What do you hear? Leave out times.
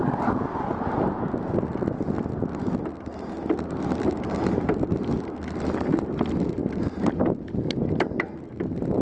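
Wind on the microphone and tyre and road noise from a bicycle-mounted camera while riding, with frequent small rattles and clicks from the bike and mount over the pavement.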